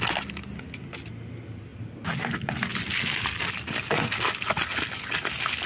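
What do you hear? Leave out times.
Thin clear plastic bag and bubble wrap crinkling and crackling as they are handled and unwrapped by hand, with many sharp little clicks.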